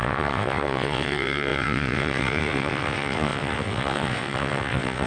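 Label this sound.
motor scooter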